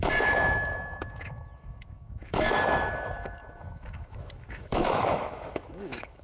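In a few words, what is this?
pistol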